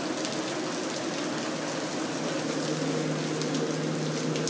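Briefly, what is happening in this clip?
Heavy monsoon rain pouring down steadily.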